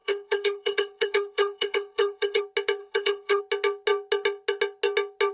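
A rhythmic run of short, ringing metallic percussion strikes, about four a second, each with the same bright pitch.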